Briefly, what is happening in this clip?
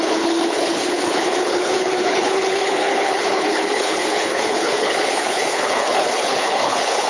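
Keihan 2600-series electric commuter train pulling out of the station: traction motor whine rising steadily in pitch as it accelerates, over the rumble of the wheels on the rails.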